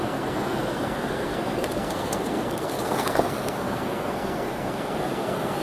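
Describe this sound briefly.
Steady rush of a fast river running over rocks, even throughout.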